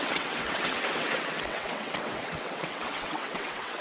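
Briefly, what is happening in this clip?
Sea waves washing onto the shore, with wind buffeting the microphone.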